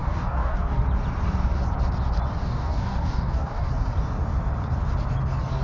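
Gloved fingers rubbing a chemical oxidation-removal wipe over a yellowed plastic headlight lens: a steady rubbing scuff, over a steady low hum.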